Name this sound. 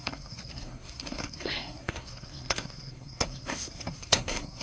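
chirp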